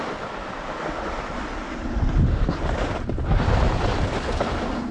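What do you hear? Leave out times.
Wind buffeting a GoPro's microphone at skiing speed, with the hiss of skis sliding over snow.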